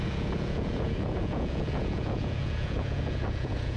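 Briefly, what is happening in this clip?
KTM 390 Adventure's single-cylinder engine running as the motorcycle is ridden, mixed with heavy wind noise on the microphone.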